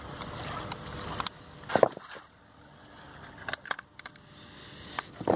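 A few short knocks and scrapes, as of stones and debris being shifted by hand, over a steady faint hiss. The loudest knocks come about two seconds in and again about five and a half seconds in.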